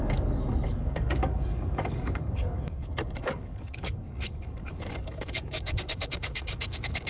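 Hand work on a coolant hose and thermostat housing in an engine bay: scattered clicks and knocks, then a quick run of metallic clicks, about ten a second, for roughly two seconds near the end.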